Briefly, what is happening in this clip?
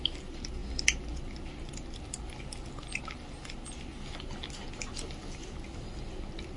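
Two cats eating wet cat food from a plastic bowl: faint, scattered chewing and licking clicks.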